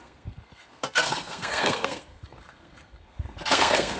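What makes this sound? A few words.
concrete scraping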